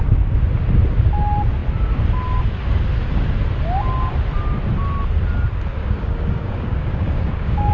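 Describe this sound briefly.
Wind buffeting the microphone in flight, with a paragliding variometer giving short beeps at shifting pitches, its climb tone in lift.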